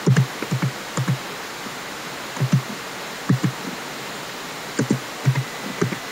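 Typing on a computer keyboard: irregular keystrokes and clicks, a few at a time with short pauses between.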